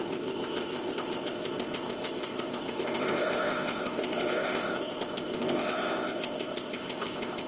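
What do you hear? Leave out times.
Motobécane AV7 two-stroke single-cylinder moped engine, bored out with a 65 cc kit, running steadily just after its points ignition timing was set, sounding fairly healthy.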